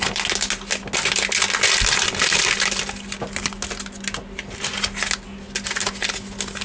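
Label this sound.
plastic wrapper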